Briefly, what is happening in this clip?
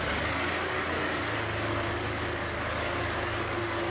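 Farm tractor's diesel engine running steadily as its front loader works.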